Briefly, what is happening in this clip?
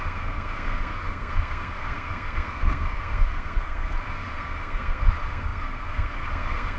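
Hardtail mountain bike rolling fast down a dirt road: wind rumbling on the camera microphone over a steady tyre noise on the gravel.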